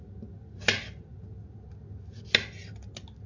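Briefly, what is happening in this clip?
Kitchen sounds in short segments: water and dripping, with dishes being handled.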